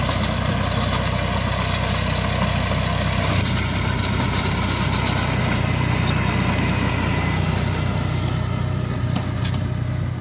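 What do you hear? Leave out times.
Fendt 209P tractor's diesel engine running steadily as it pulls a ROC RT380 belt rake through cut ryegrass at field speed.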